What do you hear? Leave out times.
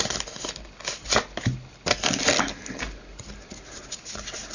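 Foil trading-card booster pack being torn open and crinkled.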